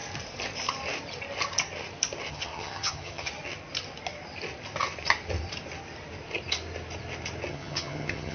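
Close-up eating sounds: a person crunching and chewing a raw vegetable stick, with irregular sharp crunches and wet mouth clicks.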